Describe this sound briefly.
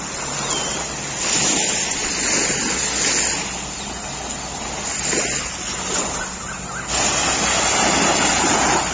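Small waves washing onto a sandy beach in repeated swells, with wind buffeting the microphone. A low steady drone runs underneath.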